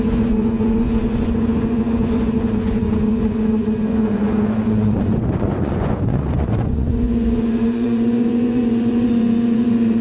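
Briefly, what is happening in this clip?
TBS Discovery quadcopter's electric motors and propellers humming steadily in flight, the pitch dipping and rising a little as the throttle changes.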